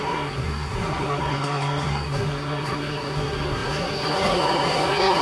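Truck air horn sounding three times over a steady low engine rumble: a short blast at the start, a longer one about half a second in, and another near the end.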